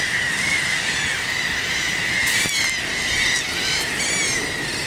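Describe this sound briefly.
A large flock of seabirds calling continuously, many short high calls overlapping into a dense chorus, over the low wash of waves on rocks.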